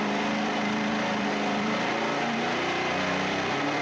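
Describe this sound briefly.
427 cubic-inch small-block Chevy V8 with a roller cam and carburetor, making a full-throttle dyno pull.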